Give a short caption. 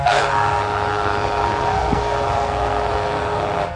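Bus horns sounding in long held blasts of several tones at once.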